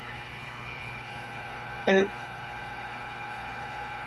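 Steady low electric hum, with one short vocal sound from a person about two seconds in.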